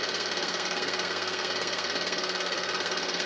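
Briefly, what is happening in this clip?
Steady mechanical hum of a running motor-driven machine, many fixed tones held constant with no change in pitch or level.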